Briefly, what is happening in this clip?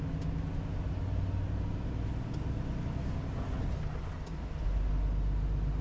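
Volvo FH 500 truck's six-cylinder diesel running on the road, heard from inside the cab.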